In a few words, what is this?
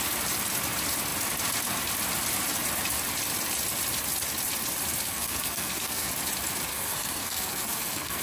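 rain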